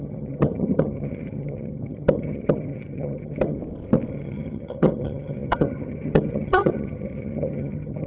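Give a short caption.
Fireworks display.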